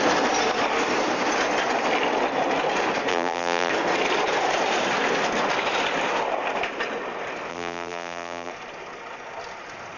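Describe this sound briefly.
Narrow-gauge steam train passing close by.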